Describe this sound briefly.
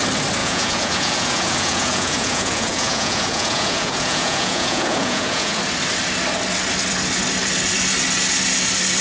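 Drum wood chipper running: a loud, steady mechanical drone with a low hum underneath.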